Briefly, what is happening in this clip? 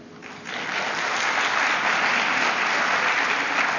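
Audience applauding.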